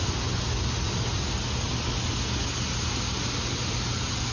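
Shelled corn pouring from a hopper-bottom grain trailer's open gate through a steel pit grate: a steady rushing hiss, with a constant low hum underneath.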